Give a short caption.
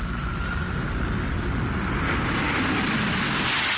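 Jet engines of a low-flying Boeing 767 airliner at high power.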